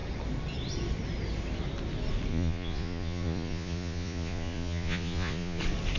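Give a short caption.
Steady outdoor background noise with a low rumble and a few faint bird chirps.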